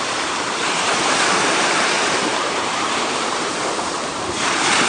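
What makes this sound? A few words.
surf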